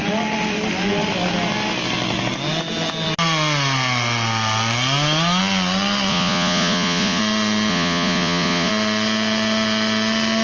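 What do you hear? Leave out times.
Two-stroke chainsaw running at high revs, its engine pitch dipping and recovering again and again as the chain is loaded in the wood.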